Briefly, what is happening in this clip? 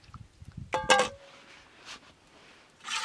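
Water trickling and pouring off potatoes as an aluminium basin is drained past a metal plate.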